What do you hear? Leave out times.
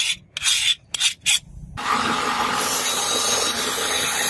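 About a dozen short separate scraping strokes.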